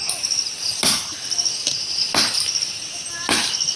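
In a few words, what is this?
machete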